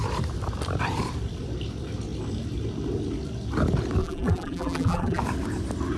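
Two dogs play-fighting and growling at each other, in short bursts at the start and again about three and a half seconds in.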